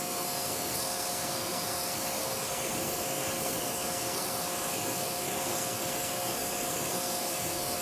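Greenworks electric pressure washer running steadily as its jet of water sprays a car hood. A steady hiss of spray with an even two-note motor hum underneath, starting just after the beginning and holding level.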